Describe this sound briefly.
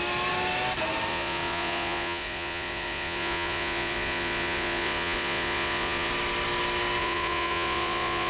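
Porsche race car engine heard from inside the cabin under hard acceleration. Its pitch climbs through the gears, dropping at each upshift.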